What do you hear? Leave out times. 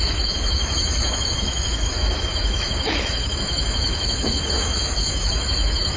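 Steady high-pitched trilling of an insect chorus in several layered pitches, over a faint low hum.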